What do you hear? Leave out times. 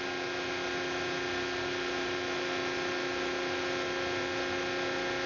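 Hydraulic power unit of a 200-ton four-post down-acting hydraulic press running steadily, a constant hum of several steady tones, as the slide is raised in manual.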